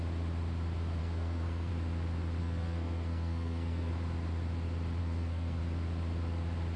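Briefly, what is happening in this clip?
Super Decathlon's four-cylinder piston engine droning steadily inside the cockpit: a constant low hum with a steady hiss above it.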